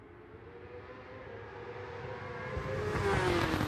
West Kingsdown, UK - British Superbikes 2004 ... qualifying two ...
British Superbikes ... qualifying two ... Dingle Dell ... Brands Hatch ... one point stereo mic to mini disk ...